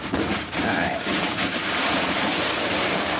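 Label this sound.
plastic bag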